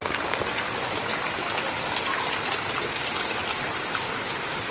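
Steady rain falling on wet concrete ground: an even hiss with many small drop ticks.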